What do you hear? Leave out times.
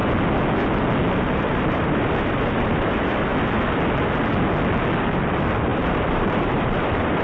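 Loud, steady wind and road noise on the microphone of a camera riding on a moving vehicle at road speed; an even rush with no distinct engine note standing out.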